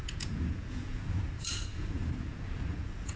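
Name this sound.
hub motor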